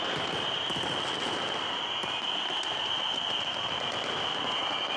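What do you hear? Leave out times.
Fireworks display.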